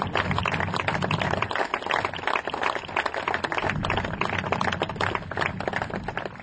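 Crowd applauding: many hands clapping at once, slowly dying down toward the end.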